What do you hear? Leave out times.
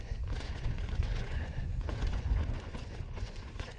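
Mountain bike ridden fast down a rough dirt trail, heard from a camera mounted on the bike or rider. A steady low rumble of tyres and wind runs under frequent uneven clatter and knocks from the bike bouncing over roots and rocks.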